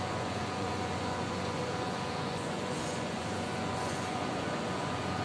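Steady background noise of running machinery: a continuous rushing hum with a few faint steady tones, unchanging throughout.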